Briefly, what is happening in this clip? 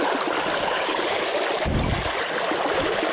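Shallow stream babbling over stones.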